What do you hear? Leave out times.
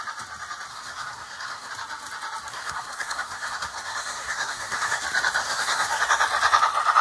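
OO-scale Hornby model steam locomotive and its coaches running along the layout track, a steady mechanical running noise of wheels on rails and motor.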